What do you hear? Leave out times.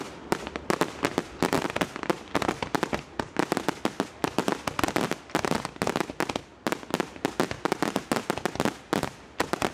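Fireworks display: a rapid, continuous barrage of bangs and crackles from aerial bursts.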